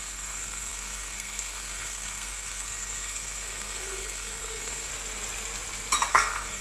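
Tomato barbecue sauce sizzling steadily in a frying pan. About six seconds in, there is a brief clatter of a few sharp knocks.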